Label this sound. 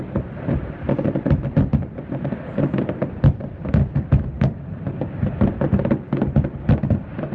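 fireworks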